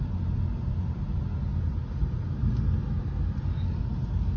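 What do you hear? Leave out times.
Ford Mustang's engine and road noise heard inside the cabin while driving: a steady, low drone with no marked revving.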